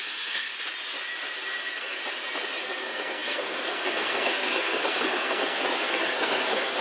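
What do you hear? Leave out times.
Freight cars of a long mixed manifest train rolling past close by.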